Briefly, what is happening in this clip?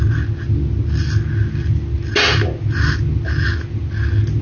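Merkur Futur safety razor scraping through lathered stubble in a run of short, crisp strokes.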